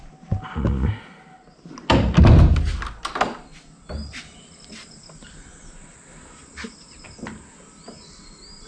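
A cluster of thuds and knocks, the loudest about two and a half seconds in, then a few lighter knocks, with faint bird chirps behind them.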